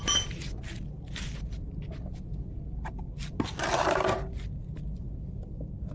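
Handling noise from a mould's outer shell being lifted off its cast: scattered light clicks and knocks, and a louder scrape about three and a half seconds in.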